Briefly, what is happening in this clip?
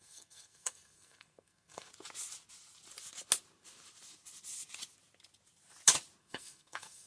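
Paper pages and cards of a handmade junk journal rustling and flapping as they are turned and handled, in stop-start stretches with a few sharper taps.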